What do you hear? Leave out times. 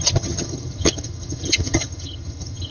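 Scattered light clicks and taps from a tape measure, pencil and thin wooden boards being handled on a plywood sheet.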